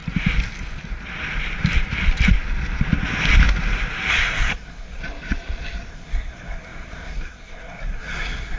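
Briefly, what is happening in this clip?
Skis running through deep powder snow, with wind buffeting the body-worn camera's microphone. Irregular low thumps come through.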